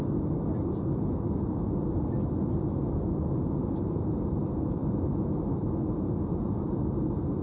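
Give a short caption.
Steady jet airliner cabin noise in flight: the even roar of engines and airflow, with a low steady hum.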